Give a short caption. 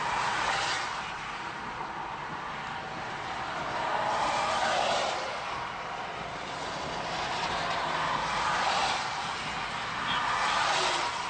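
Road traffic.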